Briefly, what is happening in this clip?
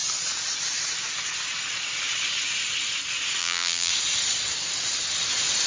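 OLT-P60 dry ice cleaning machine's blast nozzle hissing steadily, a jet of compressed air and dry ice spraying onto a computer circuit board to clean it.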